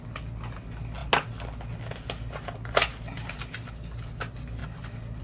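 Small paperboard cosmetics carton being opened and the product pulled out: light scraping and rustling of card, with two sharp clicks about a second and a half apart.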